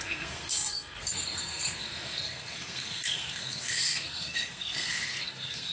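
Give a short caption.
Occasional sharp clicks and clinks of small steel parts of a homemade drill adaptor being handled and fitted together by hand.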